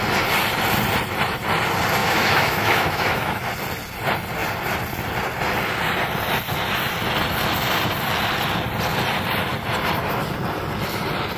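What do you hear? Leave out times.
Gas welding torch flame hissing steadily while it heats a cast iron grate for brazing repair.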